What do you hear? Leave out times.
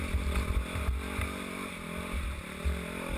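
Dirt bike engine revving up and down as it is ridden over a rough trail, heard from the rider's helmet, with heavy low rumble and a few sharp knocks from the bumps.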